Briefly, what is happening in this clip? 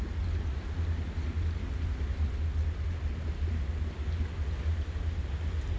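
Steady low rumble of a cabin cruiser's MerCruiser 7.4 L inboard engine idling as the boat creeps slowly forward, mixed with wind buffeting on the bow-mounted microphone.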